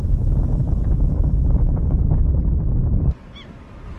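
A dense, low rumble of outdoor noise cuts off abruptly a little over three seconds in. Just after it comes a single short, high bird call.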